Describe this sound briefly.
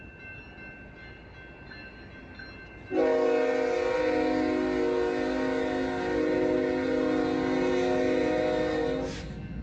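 BNSF diesel locomotive's air horn sounding the grade-crossing signal, long, long, short, long, as the train reaches the crossing, over the low rumble of the train.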